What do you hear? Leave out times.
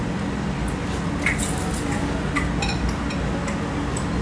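A fork clinking and scraping against a plate in scattered light taps, with quiet chewing, over a steady low hum.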